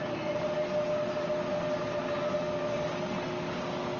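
Bridgeport milling machine running with an angle head, drilling into 17-4 stainless steel through a bronze guide bushing: a steady whine over a continuous mechanical rumble.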